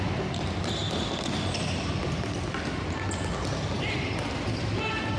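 Ball hockey play on a hard court: scattered sharp knocks of sticks and the plastic ball hitting the stick and the playing surface, over a steady low hum.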